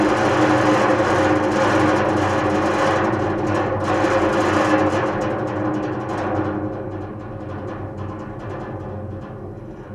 Bd Pierre-Paul Riquet, Toulouse, France - metalic vibration 01
ventilation system metalic vibration
Capatation : ZOOMh4n + AKG C411PP
France métropolitaine, France, 26 March 2022